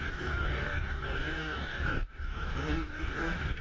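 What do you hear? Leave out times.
2008 Yamaha YZ125's single-cylinder two-stroke engine revving up and down under the rider's throttle, its pitch rising and falling.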